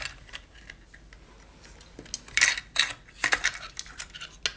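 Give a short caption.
Small plastic clicks and scrapes from hands working a wire connector loose inside a plastic robot-pet casing, in short scattered bursts.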